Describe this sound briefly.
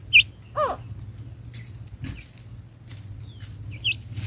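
Natal spurfowl pecking grain off a wooden log, its beak tapping the wood, with soft low clucking.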